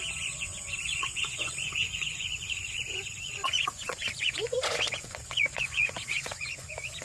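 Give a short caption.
Chickens clucking.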